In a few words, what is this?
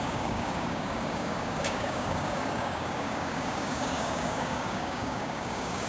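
turboprop aircraft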